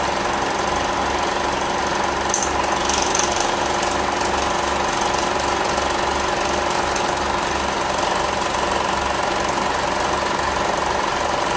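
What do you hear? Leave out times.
Film projector running.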